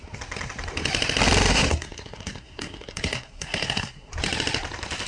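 Airsoft rifle firing in full-auto: one long rapid burst about half a second in, the loudest part, then three short bursts in quick succession.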